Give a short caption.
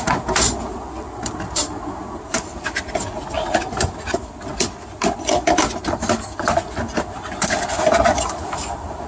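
Irregular light clicks and taps of plastic and wiring, with a few sharper knocks, as the circuit board and wires of a Mercedes PSE central-locking pump are pressed back into its plastic housing.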